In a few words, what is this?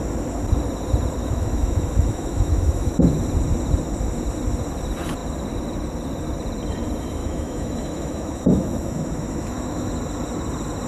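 fireworks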